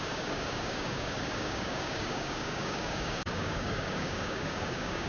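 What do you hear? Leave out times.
Water falling and rushing through the cave inside the mountain: a loud, steady rush of water.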